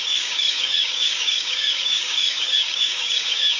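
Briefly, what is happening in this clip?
Motors of a small, low-cost delta robot running as its three arms move rapidly.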